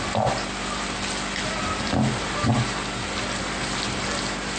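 Grated vegetables frying in a pan with a steady sizzling hiss as they are stirred, with three short thumps: one about half a second in and two in quick succession a little after two seconds.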